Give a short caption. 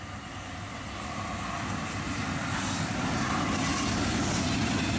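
Heritage train drawing closer and passing nearby, its wheels clattering over the rail joints.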